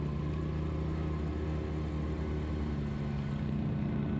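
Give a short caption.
Side-by-side off-road vehicle's engine running at a fairly steady pitch.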